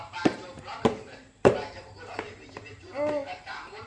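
Three sharp knocks about half a second apart, with snatches of a voice between them and a short vocal sound near the end.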